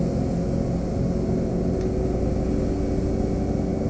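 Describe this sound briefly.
Inside a LiAZ-5292.65 city bus under way: steady engine drone with road rumble.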